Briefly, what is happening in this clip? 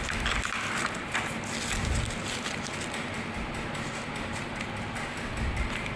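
A small cardboard box and its packaging handled by hand: scattered clicks, taps and rustles.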